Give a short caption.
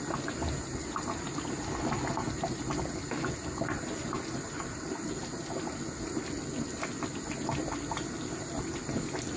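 Large pot of Edo black soup, with meat and fish in it, boiling hard: a steady bubbling full of small irregular pops.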